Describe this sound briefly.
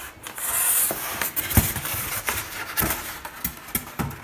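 Cardboard box and paper packing being handled and opened: several bursts of rubbing and rustling.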